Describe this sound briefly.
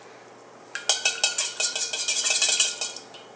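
Steel measuring spoon scraping and clinking against the inside of a stainless steel saucepan, scraping off the last of the caramel coloring.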